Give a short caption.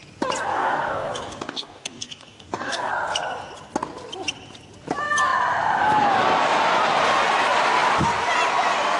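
A tennis rally on a hard court: sharp racquet strikes and ball bounces.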